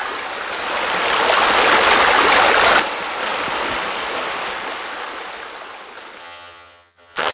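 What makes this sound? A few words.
water feature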